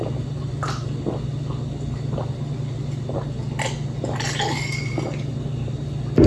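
Gulping water from a glass, with swallows about twice a second, followed by the glass knocked down onto the table, a single loud knock near the end.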